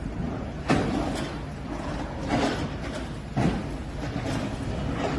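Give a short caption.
Hydraulic excavators demolishing a concrete building frame.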